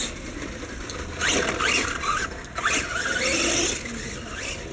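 Electric motor of a Blackout XTE Pro RC monster truck whining as it drives over grass, revving up and down in short sweeps, loudest about one and a half seconds in and holding a high whine near the end.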